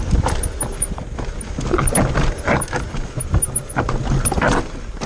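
Mountain bike rolling down a loose rocky trail: tyres crunching and knocking over stones in quick irregular clatters, with the bike rattling over the bumps and a low rumble underneath.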